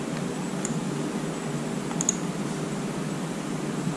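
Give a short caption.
A few sharp computer mouse clicks, two single and two quick pairs, while a CAD model's view is turned on screen, over a faint steady hum.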